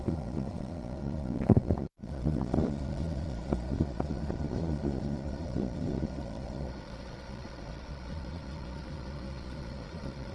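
Watco Australia WRA-class diesel locomotive engine idling with a steady low rumble. The sound drops out completely for a moment about two seconds in.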